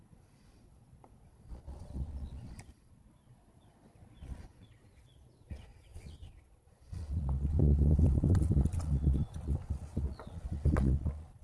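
Handling noise from a plastic cold-air-intake airbox as push pins are pressed into it: low rustling and knocking, loudest in the second half, with a sharp click a second before the end. Birds chirp faintly in the middle.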